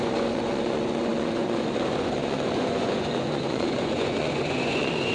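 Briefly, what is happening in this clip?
Acroduster SA750 biplane's piston engine and propeller running at power, heard from the cockpit under heavy wind rush.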